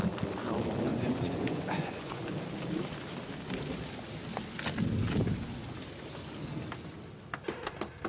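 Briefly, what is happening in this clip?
Close thunder rumbling and crackling.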